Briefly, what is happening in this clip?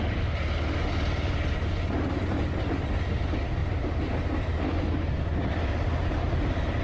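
Motorcycle riding at steady road speed, its engine running under a heavy, even rumble of wind on the helmet microphone.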